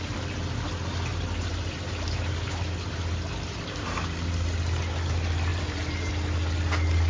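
Steady trickle of running water from an aquaponics system, with a low steady hum under it and a couple of faint clicks about four seconds in and near the end.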